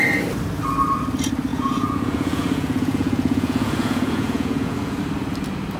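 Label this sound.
motorcycle engine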